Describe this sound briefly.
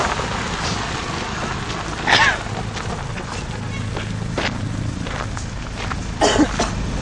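Honda Civic Type R moving off over gravel: tyre and engine noise under a rough hiss.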